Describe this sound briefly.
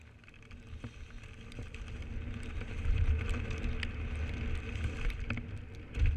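Mountain bike running down a dirt forest trail, heard from a camera mounted on the bike.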